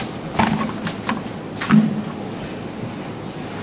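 Papers being handled at a lectern microphone: a few light knocks and paper rustles, the loudest a dull thump about two seconds in, then quiet room tone.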